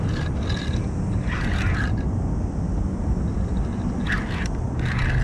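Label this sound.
scraping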